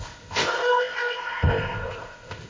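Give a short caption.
Kendo practice: bamboo shinai cracking sharply against armour, each strike met by a drawn-out kiai shout, with heavy thuds on the floor. Three strike-and-shout exchanges.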